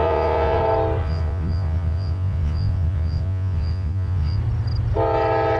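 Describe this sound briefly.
CSX GE diesel freight locomotive's air horn sounding two long blasts.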